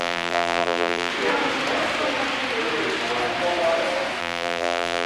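Indistinct talking of several people at once, without clear words, over a steady background hiss.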